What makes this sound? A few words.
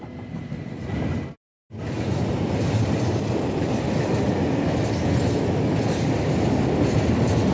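freight train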